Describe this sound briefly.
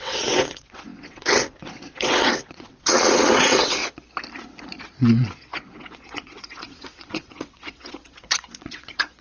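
Close-miked mouth sounds of eating beef small-intestine hot pot: wet chewing and lip smacks throughout.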